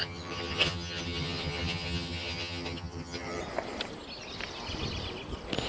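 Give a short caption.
A fly reel's click-and-pawl ratchet buzzing in several short bursts as line moves on the spool.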